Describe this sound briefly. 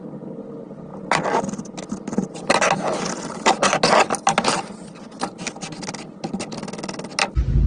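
A small paintbrush scrubbing and dabbing paint into embossed cardstock: faint, rapid scratchy ticks, with scattered sharper clicks and taps later on.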